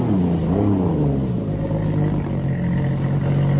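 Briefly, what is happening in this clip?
Engine of a jet-propelled amphibious sports-car boat running steadily at low speed.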